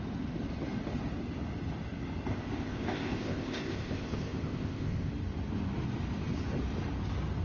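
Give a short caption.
Freight train cars (double-stack well cars, covered hoppers and tank cars) rolling steadily past, their steel wheels on the rails making a continuous rumble.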